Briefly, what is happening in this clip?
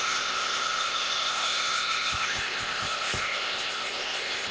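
SKIL circular saw ripping a plywood board lengthwise, the blade cutting steadily through the wood, with a vacuum drawing the dust off through a hose on the saw's dust port.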